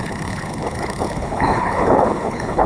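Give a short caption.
Wind buffeting the microphone over the steady wind-and-water background of a small boat trolling on open water.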